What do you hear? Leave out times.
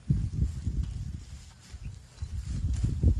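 Wind buffeting a phone's microphone outdoors.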